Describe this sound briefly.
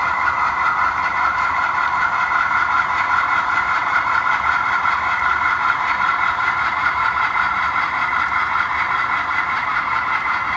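Sound-equipped HO scale model of a GE B36-7 diesel locomotive.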